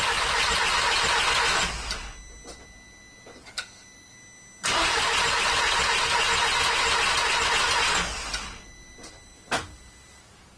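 Mk1 Audi TT four-cylinder engine turned over on the starter in two bursts of about three seconds each, with its fuel injectors pulled out on the rail and spraying, a test for which injector is behind the rough running. A single sharp click about nine seconds in.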